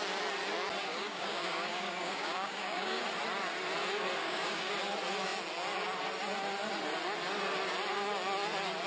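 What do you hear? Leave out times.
Several motocross bikes racing, their engines revving up and down over one another without a break.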